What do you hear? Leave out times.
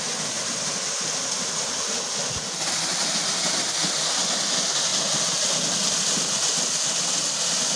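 Water pouring from a pipe down into an open stone-lined well and splashing into the pool below.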